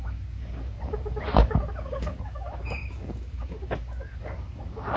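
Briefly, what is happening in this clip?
Northern bobwhite quail foraging, giving many soft, low clucking and chirping notes. A few sharp knocks stand out.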